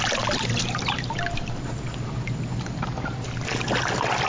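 Water splashing and trickling in short, irregular bursts as hands dunk and work a cloth water-filter bag in shallow billabong water.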